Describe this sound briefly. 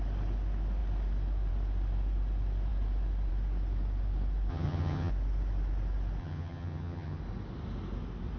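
Carrier Gemini 6-ton commercial heat pump outdoor unit running with a steady low hum and fan noise while its coil and lines are heavily frosted over and not defrosting, a fault the owner puts down to a bad defrost board or some other problem.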